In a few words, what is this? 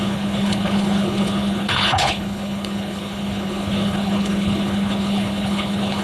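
pots and pans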